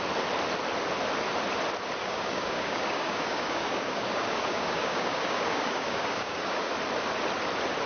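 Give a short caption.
Shallow river running fast over and around rocks in small rapids: a steady, even rush and babble of water that does not change.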